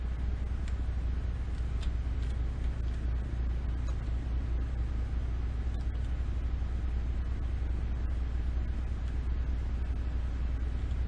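Steady low rumble with a hiss over it, unchanging throughout, with a few faint clicks from the keyboard keys being pressed.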